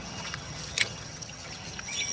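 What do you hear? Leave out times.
Birds chirping in short high calls, with a few brief held whistles, over a low steady outdoor rumble.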